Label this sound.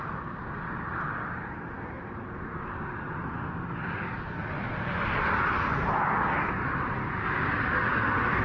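engine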